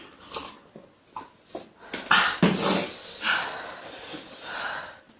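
Eating sounds from spicy ramen: a sip from a mug, slurps and hard breaths through the mouth from the chilli heat, with light scrapes of forks on plates. The loudest breathy bursts come in the middle.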